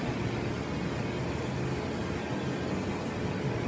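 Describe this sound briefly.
Steady mechanical background noise with a low, unchanging hum.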